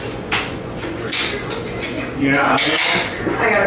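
Cutlery and dishes clinking at a meal table: two sharp clinks in the first second and a half, then a busier clatter near the end, with some low voices.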